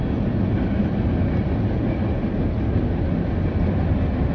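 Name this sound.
boat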